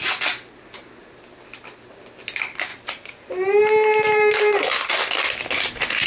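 Plastic wrapping on an LOL Surprise ball crinkling and tearing as a layer is peeled off, loudest in the last few seconds, with a few light clicks of handling before it. About three and a half seconds in there is a short hummed note, held for about a second.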